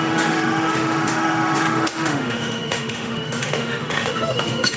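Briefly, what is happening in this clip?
A metal bar knocking and scraping against broken firebrick and slag on a crucible pit furnace.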